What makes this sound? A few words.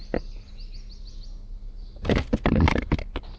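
pliers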